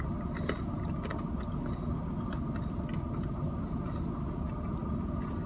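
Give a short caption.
Steady low hum of a running car heard inside its cabin, with faint crunching from nuts and dried berries being chewed.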